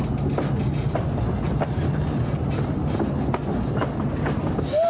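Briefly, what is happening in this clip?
Steam train rolling along the track, a steady low rumble with scattered clicks from the rails.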